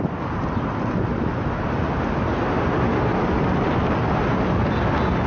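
Wind rumbling on the camera microphone over steady outdoor road-traffic noise.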